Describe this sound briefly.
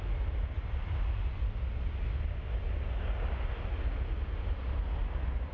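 Airbus A300 freighter's twin turbofan engines running during a wet takeoff: a loud, steady deep rumble with an even rushing hiss over it, unchanged throughout.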